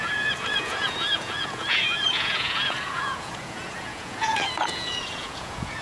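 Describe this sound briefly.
White domestic geese honking and calling.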